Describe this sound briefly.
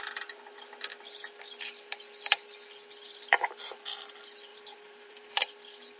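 Kitchen prep sounds.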